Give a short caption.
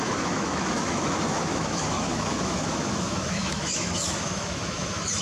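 Steady wash of background noise.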